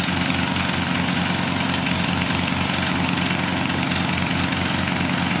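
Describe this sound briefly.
Riding lawn mower's engine running steadily, with one brief dip in level late on.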